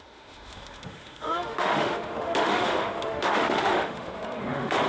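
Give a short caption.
Hammer blows on a steel suspension part whose rubber bushings are on fire, knocking the burnt bushings loose.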